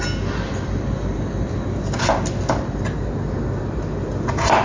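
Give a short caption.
Kitchen knife cutting peeled potatoes on a wooden cutting board.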